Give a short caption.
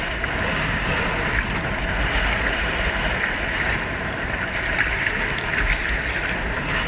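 Wind buffeting the microphone over water splashing and slapping against a kayak's hull as it moves through choppy water.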